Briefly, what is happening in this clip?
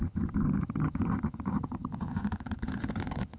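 Fingernails scratching and rubbing on a foam microphone windscreen right at the microphone, a dense rustling crackle with a heavy low rumble.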